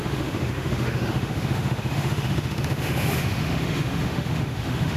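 Street traffic of jeepneys and motorcycle tricycles, their engines running in a steady low rumble.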